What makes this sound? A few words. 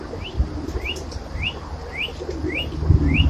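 bird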